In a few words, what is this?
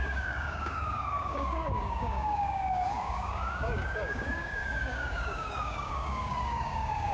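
siren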